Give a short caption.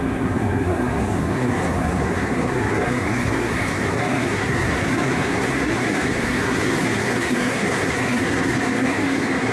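Montréal Metro train, a rubber-tyred subway, running past a station platform: a loud steady rumble and hiss.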